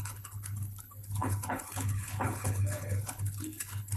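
Hand wire whisk beating flour into a thick cake batter in a bowl: the wires scrape and knock against the bowl in uneven strokes, with a few sharper knocks in the middle. A steady low hum lies underneath.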